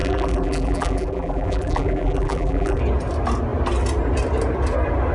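Scattered light clicks and ticks from handling a vintage cord-reel light's metal housing and parts, over a low steady hum.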